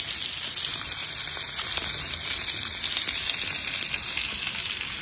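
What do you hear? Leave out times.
Food frying in a cast iron skillet.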